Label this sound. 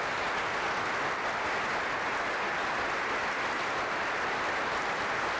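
applause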